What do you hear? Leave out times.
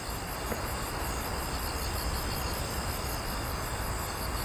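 Crickets chirping faintly at night, fading in from silence.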